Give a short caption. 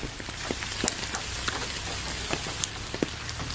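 Steady rain: a continuous hiss with many separate drops ticking irregularly on a surface.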